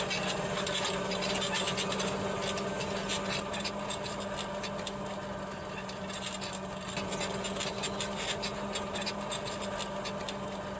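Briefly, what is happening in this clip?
Fendt Vario 724 tractor's six-cylinder diesel running steadily under load while ploughing.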